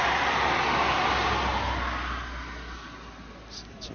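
Rushing noise of a passing vehicle with a low rumble, loudest in the first two seconds and fading away by about three seconds in.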